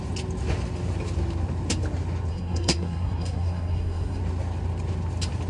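Cabin noise inside a JR Central 383 series limited-express electric train: a steady low hum and running rush, with a few sharp clicks.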